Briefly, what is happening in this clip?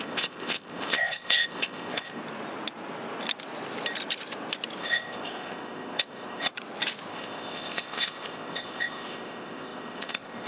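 Metal objects clinking and knocking together with a bright ringing, in irregular clusters of strikes, amid rustling handling noise.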